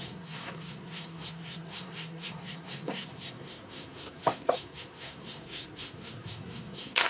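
Bristles of an old paintbrush scrubbing wood stain onto a sanded wooden walking stick in quick back-and-forth strokes, about four a second. A couple of light clicks come midway, and a louder scrub near the end.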